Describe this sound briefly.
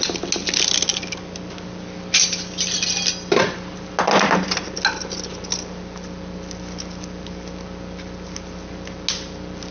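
Band clamp on a CV axle boot being tightened and secured with a banding clamp tool: sharp metallic clicks.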